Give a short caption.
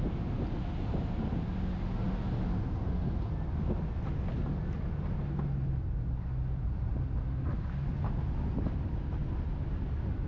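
Four-wheel-drive vehicle's engine running at low speed with tyre and road noise over rough dirt and rock.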